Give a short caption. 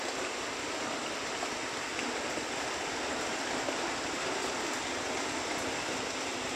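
Steady rain falling on grass and leafy plants, an even hiss with no pauses.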